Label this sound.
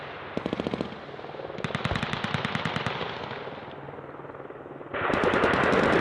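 machine gun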